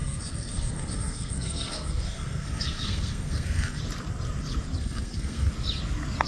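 Wind rumbling on the microphone in an open rice field, with short high chirps and ticks scattered throughout.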